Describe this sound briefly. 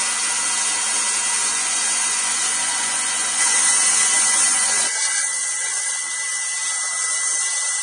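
Blast cabinet's blast gun hissing steadily as the abrasive strips red paint off a pressed-steel toy truck panel.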